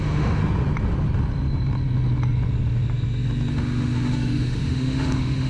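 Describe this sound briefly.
Triumph Street Triple's inline three-cylinder engine running under way, its revs rising and falling several times through the bends, with a heavy rush of wind noise underneath.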